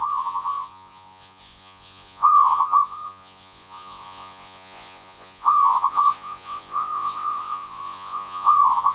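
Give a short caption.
Local zebra dove (perkutut) singing in full voice.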